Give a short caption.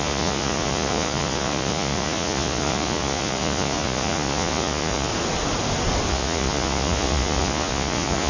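Cascading waterfall: white water rushing over rock in a steady, unbroken wash of noise.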